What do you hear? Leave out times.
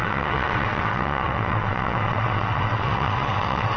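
Mirage volcano show eruption: a loud, steady rumbling roar from the effect and its gas flames, with the show's droning soundtrack under it.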